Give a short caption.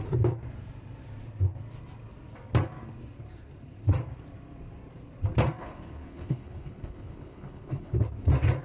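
Plastic washing-machine agitator parts being handled and fitted in the tub: irregular knocks and clatter over a low rumble.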